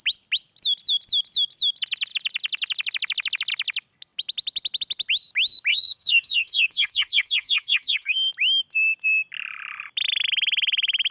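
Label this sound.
canary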